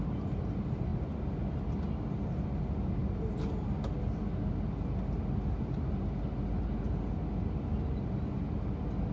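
Steady low rumble of an Airbus A320's jet engines at ground idle, heard inside the passenger cabin, with a couple of faint clicks about three and a half seconds in.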